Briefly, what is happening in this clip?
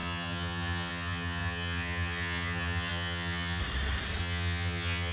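Self-service car-wash vacuum and air station running: a steady rush of air through the hose over a constant low motor hum.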